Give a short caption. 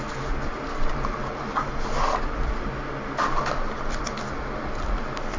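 Hands handling a cardboard trading-card box and a pack of cards: scattered clicks, taps and short rustles of card and packaging.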